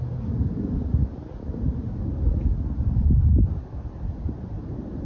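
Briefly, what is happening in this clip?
Wind buffeting the microphone.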